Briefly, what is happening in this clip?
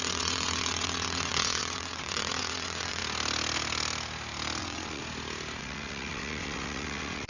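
A modified John Deere riding lawn mower's exposed engine running loudly.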